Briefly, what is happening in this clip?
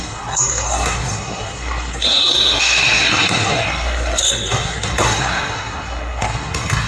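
A volleyball match in a large echoing gym: a ball smacking and bouncing.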